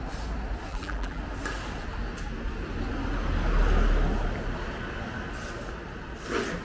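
City street traffic: a motor vehicle's engine rumble swells as it passes, loudest about three and a half seconds in, over steady roadway noise.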